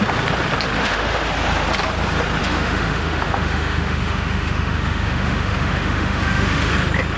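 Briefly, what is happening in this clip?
Land Rover 4x4 engines running at low revs as the vehicles crawl down a rocky green lane one after another.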